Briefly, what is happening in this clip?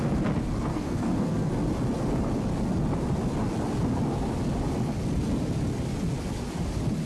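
Thunder rolling over steady rain.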